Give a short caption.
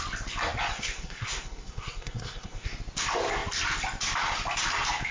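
A baby splashing bathwater with her hands in a tub.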